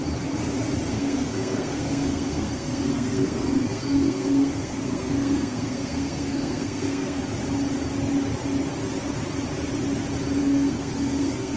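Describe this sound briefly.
Steady, loud drone of running machinery: ship engine-room background, with a low hum and a thin high whine.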